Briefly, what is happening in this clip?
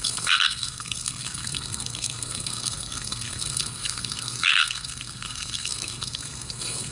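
A frog, which the uploader takes for a Pacific chorus frog, croaking in short single calls. There are about a dozen, unevenly spaced, some in quick pairs and threes, over a steady trickle of pond water.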